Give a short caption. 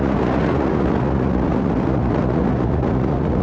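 Kawasaki Ninja 1000's inline-four engine pulling hard in fifth gear at close to 200 km/h, its note climbing slowly, under a loud, steady rush of wind over the microphone.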